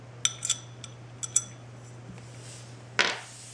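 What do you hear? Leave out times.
Nickel-plated steel M5 hammer nut clinking inside the slot of an aluminium 20x20 slot-6 extrusion profile as it is worked in and along the groove: a series of light, ringing metallic clinks.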